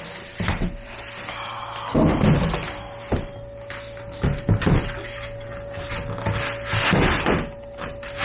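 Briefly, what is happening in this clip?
Hard plastic instrument carrying case being pulled from a cardboard box and set down on a table, giving a series of irregular knocks and thumps with handling noise between them.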